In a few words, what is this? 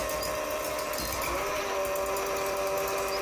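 electric mixer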